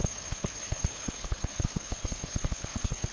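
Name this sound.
electrical static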